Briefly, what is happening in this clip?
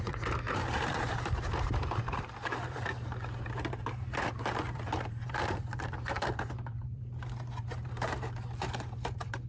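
Hot Wheels cars in plastic blister-pack cards being flipped through on metal peg hooks, making many irregular clicks and clacks with some crinkling of plastic. A steady low hum runs underneath.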